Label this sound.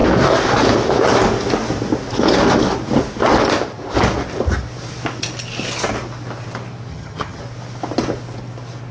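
fabric bag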